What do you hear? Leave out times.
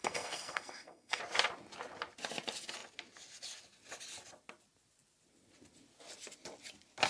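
A sheet of paper rustling and crinkling as it is pressed down over a fan motor's shaft.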